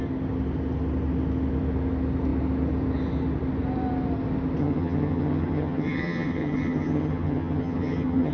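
Jet airliner cabin noise in cruise: the steady rush of engines and airflow with a constant low hum underneath.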